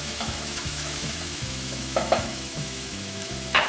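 Diced onion, celery, mushrooms and walnuts sizzling in a nonstick frying pan as they are stirred with a spatula.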